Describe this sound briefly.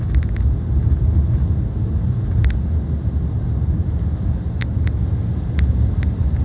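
Cabin noise of a 2003 BMW 318i (E46) on the move: a steady low road and tyre rumble with its four-cylinder engine underneath, dotted with small clicks and rattles.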